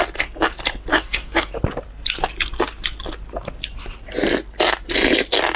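A person eating spicy enoki mushrooms in chili oil: quick, short chewing sounds, then longer slurps as a bundle of the strands is drawn into the mouth, about four seconds in.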